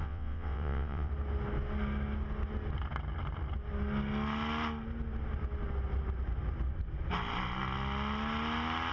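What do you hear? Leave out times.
Porsche Boxster Spyder's 3.8-litre flat-six, heard through its exhaust, accelerating hard through the gears. The pitch climbs and breaks off at each gear change several times, and falls between pulls as the engine slows on the overrun.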